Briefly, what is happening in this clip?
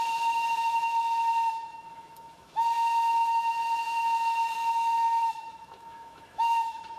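Thomas the Tank Engine replica locomotive sounding its whistle on one steady pitch in four blasts, long, long, short, long: the standard railroad warning for an approaching grade crossing.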